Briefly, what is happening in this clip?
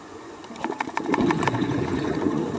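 Scuba diver breathing on a regulator underwater.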